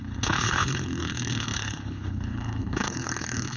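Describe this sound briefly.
Royal Enfield Bullet's single-cylinder engine revved by hand on its throttle, its pitch rising and falling, with several sharp pops from the exhaust. The owner is checking whether it still misfires.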